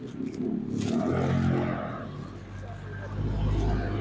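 A motor vehicle engine running on the street, swelling about a second in and rising again to a low rumble near the end.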